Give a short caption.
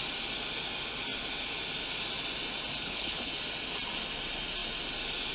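Hot air rework station blowing with a steady hiss.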